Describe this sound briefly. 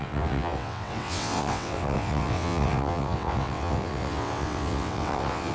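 Bus station ambience.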